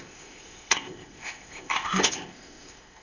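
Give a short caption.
Dishes and a dishwasher's wire rack being handled.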